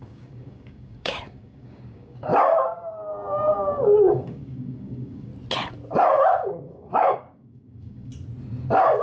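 Shih tzu barking to demand fruit: one long, drawn-out howling bark about two and a half seconds in that drops in pitch at its end, then a few short, sharp barks.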